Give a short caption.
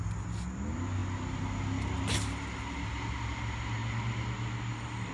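Metal-tipped frame poles of a golf practice net clicking and clinking as they are handled. Under them a motor vehicle engine runs steadily.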